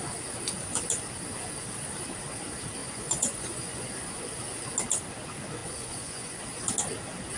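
Four pairs of short, faint clicks, each pair quick in succession, spaced about two seconds apart, over near silence.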